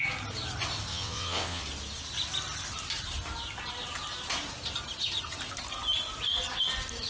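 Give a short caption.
Ducklings peeping on and off while they paddle and splash in a metal basin of shallow water.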